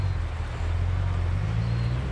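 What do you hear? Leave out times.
Series 3 Land Rover engine running as the vehicle pulls away, its low note stepping up and down several times with the revs.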